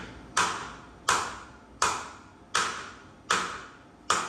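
Repeated hammer blows on metal, evenly paced at about one every three-quarters of a second. Each strike rings briefly before the next.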